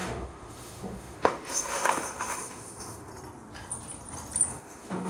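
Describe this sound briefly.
Small bells on a cat's feather toy jingling, with scattered taps, knocks and rustles of a cardboard box as the toy and box flap are moved about.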